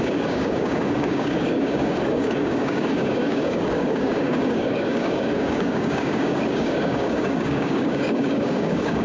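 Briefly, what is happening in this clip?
Freight train of tank cars rolling past close by: the steady, loud noise of steel wheels running on the rails, with no break or change.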